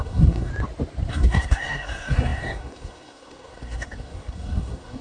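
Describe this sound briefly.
Farmyard animal calls from baby goats and chickens.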